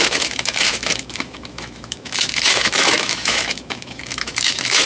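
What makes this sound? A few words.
card pack wrapper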